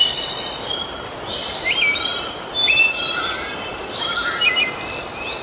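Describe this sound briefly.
A chorus of songbirds chirping and trilling, many short calls overlapping without a break, over a faint steady background hiss.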